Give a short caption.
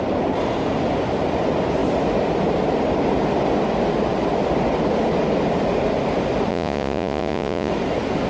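Steady rumble of a subway train running through the station, heard from a tiled passageway.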